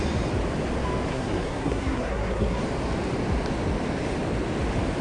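Steady rush of river water pouring through a dam's spillway gates and churning below them.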